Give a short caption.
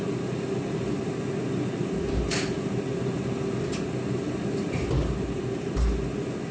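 Steady hum of an air fryer's fan running. A few knocks are heard.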